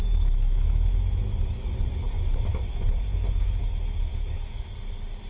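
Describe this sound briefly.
Turbocharged Ford Laser TX3's four-cylinder engine idling with a deep rumble while waiting in the staging lanes.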